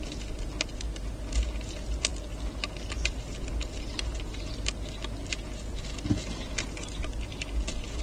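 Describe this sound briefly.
Ezo red squirrel gnawing and cracking seeds at a feeder: irregular small clicks and taps.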